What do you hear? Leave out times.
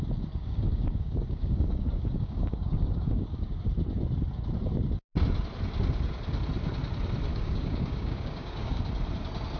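Road traffic on a bridge, with wind buffeting the microphone as a heavy low rumble.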